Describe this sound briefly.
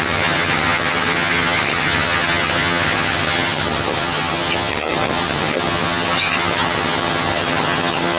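Steady rain falling, a constant hiss of rain on the surfaces around.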